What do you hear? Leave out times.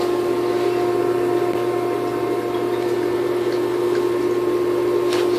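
Steady electrical hum holding a few fixed tones.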